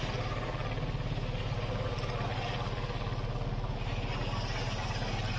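Sikorsky S-92 helicopter flying past, its rotor beating in a rapid, steady chop over the drone of its engines.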